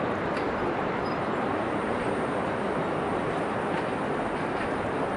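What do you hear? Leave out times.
Rain-forest ambience: a steady high-pitched insect drone over a constant hiss, with a few faint clicks.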